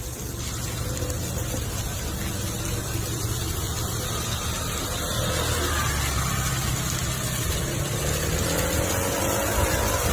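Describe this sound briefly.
Water gushing and spraying out of a pipe burst under the street pavement in an earthquake.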